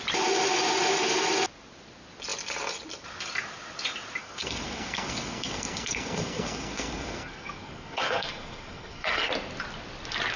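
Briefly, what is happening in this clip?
Tap water running and splashing into a glass bowl of black locust blossoms in a stainless steel sink, with drips and a hand swishing the flowers through the water to rinse them. The water sound stops and starts abruptly several times.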